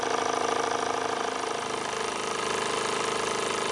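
Doll toy steam engine running fast and steady on live steam, its single cylinder driving the flywheel with a rapid, even mechanical clatter. It runs smoothly, though still priming a little, with some water coming out with the steam.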